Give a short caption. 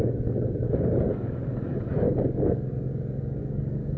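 Motorcycle engine running, heard from a camera riding on a moving motorcycle in a group of bikes.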